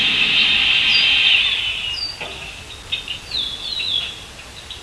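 Outdoor ambience at bird feeders: a steady high insect chorus fades out about one and a half seconds in, while a bird gives several short, high, falling call notes, followed by a few quiet chips.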